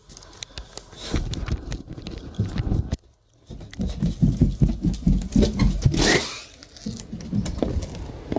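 Footsteps and knocks from a handheld phone while someone walks through a house and down carpeted stairs, with a brief silent gap a little past a third of the way through. Near the end a fainter steady hiss of rain comes in.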